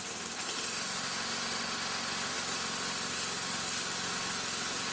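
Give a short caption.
Tecumseh single-cylinder four-stroke lawn mower engine being cold-started: a few short rattles of the recoil pull-start.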